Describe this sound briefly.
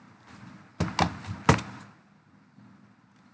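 A few sharp knocks over a faint steady background.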